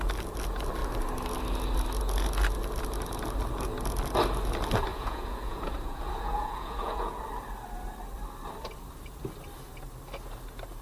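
Dashcam recording of a car driving: steady low road and engine rumble heard from inside the cabin. A single sharp bang comes about four seconds in, as a vehicle crashes on the road ahead.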